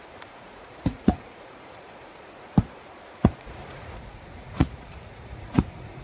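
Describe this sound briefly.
A long bamboo pole being lifted and rammed down into a dug hole in earth to set it as a post: eight dull thuds, several in quick pairs, a few with a short ring after them.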